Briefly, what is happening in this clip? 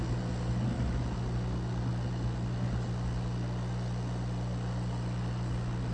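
Hot air soldering station blowing through its nozzle, a steady rush of air with a low hum, reflowing the solder under a small ceramic capacitor on a laptop motherboard.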